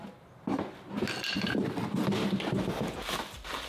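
A cardboard box being opened with a box cutter: a short scrape as the blade slits the tape, then irregular knocks and cardboard rustling as the flaps are pushed open, and plastic wrapping rustling as a wrapped fishing rod is lifted out near the end.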